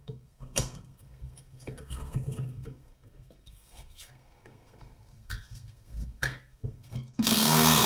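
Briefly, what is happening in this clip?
Rotary hammer running in hammer mode in five loud bursts, the third one short, driving nails into wood with a bolt chucked in it as a punch. Before it starts there are faint clicks and knocks of the tool being handled.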